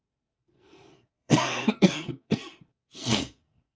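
A man coughing four times in quick succession, starting about one and a half seconds in, with the last cough the longest.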